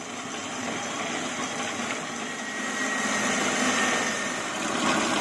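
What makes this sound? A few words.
food processor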